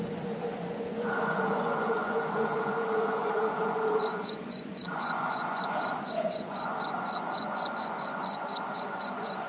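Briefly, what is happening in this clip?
Crickets chirping in rhythmic pulsed trills.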